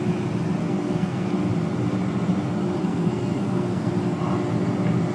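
Steady mechanical hum from the ship's deck crane machinery running while it holds the cargo grab on its wires, with a few steady low tones and no change in pitch.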